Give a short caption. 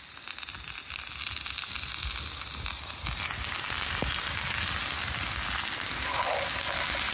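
Chopped vegetables sizzling in a cast-iron frying pan over a campfire while being stirred with a wooden spatula, growing louder.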